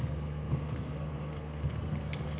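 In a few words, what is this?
car engine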